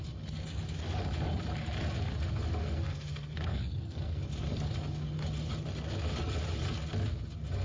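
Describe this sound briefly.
A vehicle engine runs steadily under load while branches and brush crack and snap in irregular bursts.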